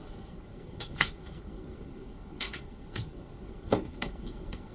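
Small batteries clicking and tapping against the battery contacts and plastic case of an opened Aiwa PX477 cassette Walkman as they are fitted by hand: about seven short sharp clicks, the loudest about a second in.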